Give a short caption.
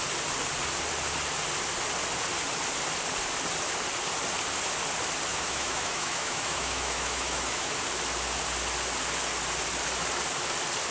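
Small mountain stream rushing and splashing steadily.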